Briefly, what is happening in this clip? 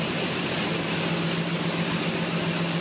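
Seven-cylinder Jacobs R-755 radial aircraft engine running steadily on a test stand during a bench test, its propeller turning.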